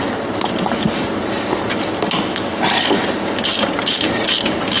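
Ratchet wrench loosening the clamp bolt on a piston pump's suction side. A few scattered clicks come first, then from about three seconds in a run of ratcheting strokes, roughly two a second, as the handle swings back and forth.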